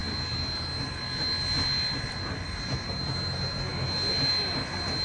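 Sierra Railway No. 3, a 4-6-0 steam locomotive, getting under way with its train: a steady rush of steam and running-gear noise without distinct exhaust beats.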